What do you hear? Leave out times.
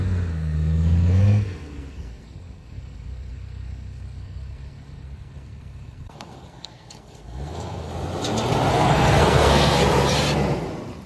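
Land Rover Discovery TD5's five-cylinder turbodiesel revving up and down as it climbs over rough snowy ground.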